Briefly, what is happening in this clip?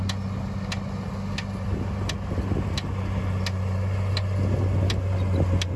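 Heavy diesel earthmoving machine running steadily with a deep engine drone.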